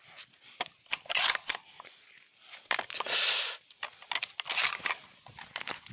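Dry grass, stems and twigs crackling and snapping as someone pushes through dense brush on foot, in irregular clusters of sharp cracks. About three and a half seconds in, leaves brush against the microphone with a short rush of noise.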